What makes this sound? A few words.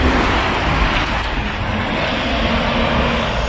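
engine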